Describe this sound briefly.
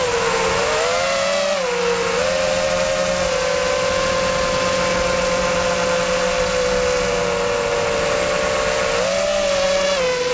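FPV quadcopter's electric motors and propellers whining, the pitch rising and falling with each throttle change.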